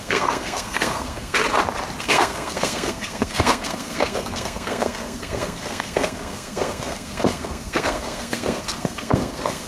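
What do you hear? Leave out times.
Footsteps crunching in fresh, deep snow at a steady walking pace.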